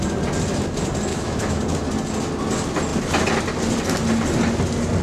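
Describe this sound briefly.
London bus running, heard from inside the passenger saloon: engine and road noise under a steady hum, which the video's title puts down to the engine cooling fan.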